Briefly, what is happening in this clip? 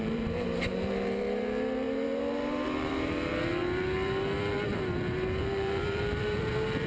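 Honda CBR600 sport bike's inline-four engine heard on board at track speed.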